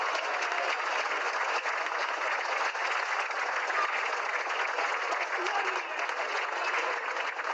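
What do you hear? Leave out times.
A boxing crowd's voices shouting and calling out over one another.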